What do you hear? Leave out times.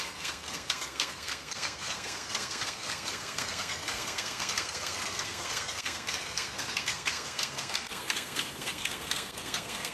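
Several jacquard power looms weaving sarees, running together in a continuous rapid mechanical clatter.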